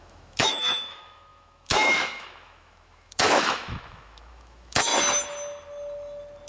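Five shots from a Smith & Wesson Model 10-3 .38 Special revolver fired double action, about one and a half seconds apart. After several of the shots comes a ringing clang, the sound of a hit on a steel target.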